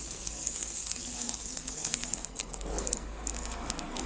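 Clear plastic wrapper of a packet of erasers crinkling and crackling as it is handled, in scattered crackles with a louder cluster near the end, over a steady high hiss.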